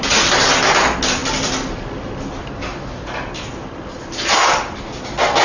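Short, soft rubbing hisses from a gel nail brush being wiped clean on a wipe between strokes down a practice nail tip, heard three times: over the first second and a half, about four and a half seconds in, and just before the end.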